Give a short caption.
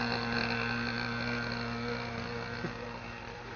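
Nitro glow engine of a radio-controlled model boat running at a steady pitch, gradually fading as the boat draws away.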